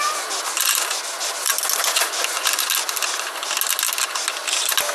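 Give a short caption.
Hand sanding of a wooden block.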